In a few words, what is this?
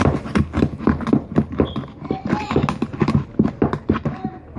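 knocking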